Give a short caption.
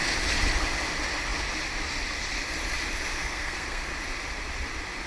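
Steady rushing of whitewater rapids, with a flickering low rumble underneath.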